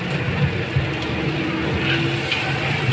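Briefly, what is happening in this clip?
Busy roadside ambience of traffic with car horns, over the scrape and tap of a metal scoop on a flat steel tawa griddle of frying chicken.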